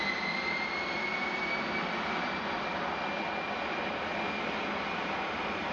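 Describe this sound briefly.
Tupolev Tu-154M's three Soloviev D-30KU-154 turbofans spooling up for takeoff.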